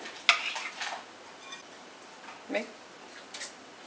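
Chef's knife cutting raw tuna steak into chunks: a sharp knock of the blade on the work surface about half a second in, then a few fainter taps and clicks.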